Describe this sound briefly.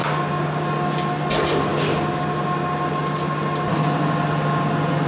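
3D printer running with a steady hum and a faint whine, while its metal build plate is handled and set into place.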